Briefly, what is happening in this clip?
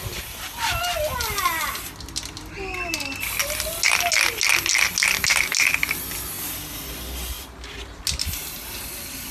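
An aerosol spray can being shaken.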